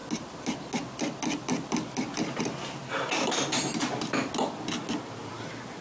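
Metal screwdriver clicking and scraping against a strut's top suspension bearing as axle grease is worked into it: a string of light clicks, about three a second, with a few louder scrapes about three to four and a half seconds in.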